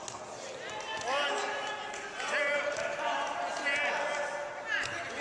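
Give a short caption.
Sounds of a wrestling bout in a gym: several voices shouting, with thuds and knocks from the wrestlers on the mat.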